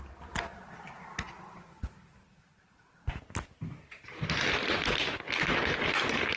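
A plastic cat treat bag crinkling and rustling as it is handled and tipped open, a dense run of rapid crackling clicks that starts about halfway in and is the loudest sound. Before it come a few faint knocks and a short silence.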